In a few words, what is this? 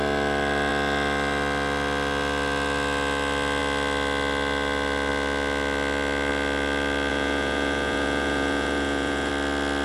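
vacuum pump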